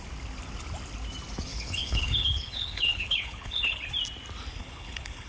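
A small bird chirping: a run of short, high chirps for about three seconds, over faint outdoor background noise.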